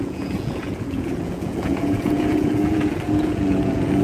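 Electric bike's motor whining steadily over rough tyre noise on a dirt trail, a higher whine coming in about one and a half seconds in.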